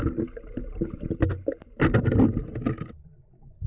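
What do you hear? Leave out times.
River water gurgling and splashing, with many scattered knocks and clicks.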